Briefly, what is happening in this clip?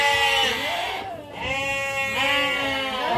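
Several sheep bleating in loud, overlapping, wavering calls.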